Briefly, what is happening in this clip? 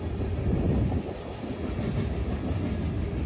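Freight cars of a CSX manifest train rolling past a grade crossing.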